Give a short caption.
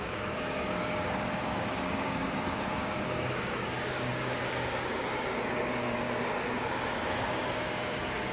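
Shark upright bagless vacuum running steadily as it is pushed back and forth over carpet.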